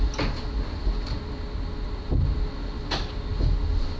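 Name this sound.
knocks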